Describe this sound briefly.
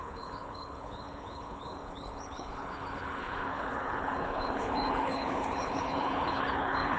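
Outdoor ambience.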